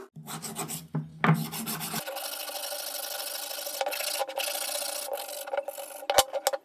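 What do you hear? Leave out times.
Carving stone being sanded and rubbed by hand: a steady scratchy rasping in several stretches.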